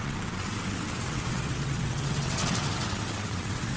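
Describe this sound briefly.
Wood pellet production line machinery running.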